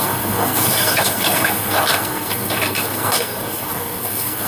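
Abalone sizzling in a steaming frying pan, with a run of sharp metal clinks against the pan, the loudest about two seconds and just over three seconds in.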